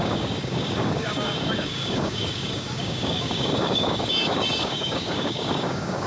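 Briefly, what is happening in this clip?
Motorcycles riding together in a procession, with wind buffeting the microphone and voices over the noise.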